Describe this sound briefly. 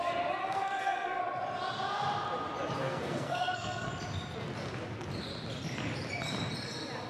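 Futsal being played in a large echoing sports hall: the ball thuds as it is kicked and bounces on the wooden court.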